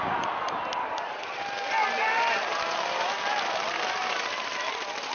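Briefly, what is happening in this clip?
Racetrack grandstand crowd cheering and yelling while a horse race is run. It builds to its loudest as the field comes down the stretch.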